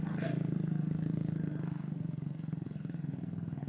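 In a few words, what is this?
vehicle engine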